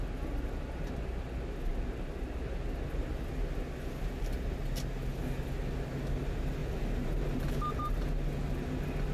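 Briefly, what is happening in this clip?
Steady engine and road noise inside the cab of a one-ton truck cruising at highway speed, with a constant low engine drone.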